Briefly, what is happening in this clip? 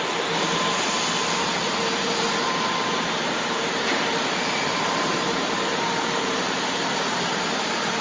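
São Paulo Metro train running into the station and slowing to a stop: steady rumble of wheels on rail with a few steady whine tones from the traction equipment.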